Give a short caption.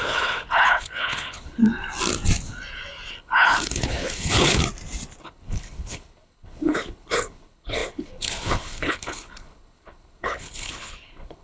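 Close-miked mukbang eating sounds: chewing and lip smacks.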